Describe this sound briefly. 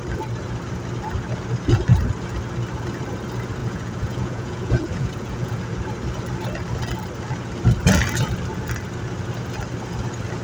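Vehicle engine running at a steady cruise with road noise, heard from inside the cab while driving.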